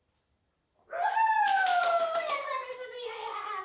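A woman's long, high-pitched drawn-out exclamation, sliding down in pitch, with a quick run of hand claps early in it: excited praise for a dog.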